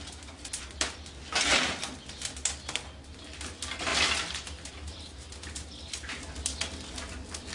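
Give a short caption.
Dry reeds and sticks catching and burning inside a clay tandoor oven.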